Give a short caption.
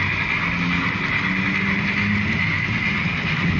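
N scale model freight cars rolling steadily along the track, a continuous whir of small wheels on rail.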